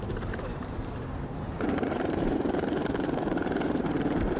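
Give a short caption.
Small plastic cruiser skateboard rolling over stone paving slabs: a steady rumble of the wheels with many small clicks at the slab joints.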